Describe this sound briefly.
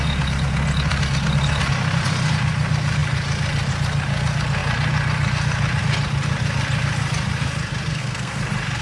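A vehicle engine idling steadily as a low, even hum.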